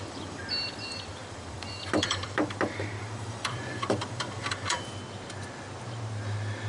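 Hand-tightening a 19 mm timing-pulley bolt with a long torque wrench and socket: a few sharp metallic clicks of the tool working, the loudest a little past halfway. Several short high beeps sound in between, over a steady low hum.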